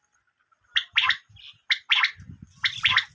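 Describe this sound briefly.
Common quail calling: a quick series of short, sharp, high notes, repeated in runs.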